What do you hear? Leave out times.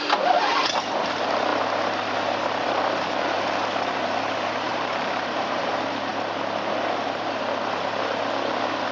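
Jabiru 3300 six-cylinder aircraft engine running at low power, with its propeller turning.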